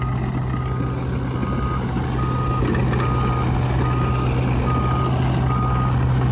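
Doosan DX85R-3 mini excavator travelling on its tracks, its travel alarm beeping evenly, a short high beep a little more than once a second, over the steady run of its Yanmar diesel engine.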